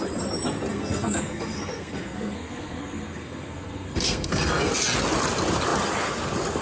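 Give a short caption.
Caterpillar hydraulic excavator running while it tears down a building, with a steady engine hum.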